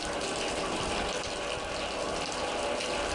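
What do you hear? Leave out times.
Rain falling on a steel drum: a dense, steady patter of drops on the metal, with a steady ring from the drum under the hiss of the rain.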